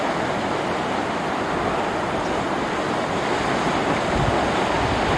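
Ocean surf washing over rocks and a cobble shore, a steady rushing wash, with wind buffeting the microphone in a low rumble that grows stronger about two-thirds of the way through.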